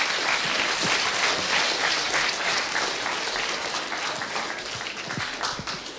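An audience applauding, many hands clapping together, slowly dying down over the last couple of seconds.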